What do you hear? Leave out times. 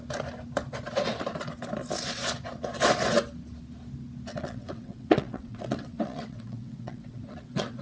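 A toy's cardboard and plastic blister packaging being opened by hand.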